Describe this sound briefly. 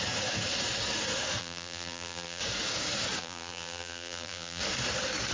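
Manual meat grinder crushing dry wheat biscuits: a steady gritty crunching and grinding as the auger turns, with scattered clicks.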